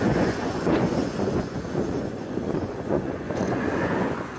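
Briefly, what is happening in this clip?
Wind buffeting the microphone of a phone carried by a cyclist riding along, a loud, rough low rush that rises and falls with the gusts.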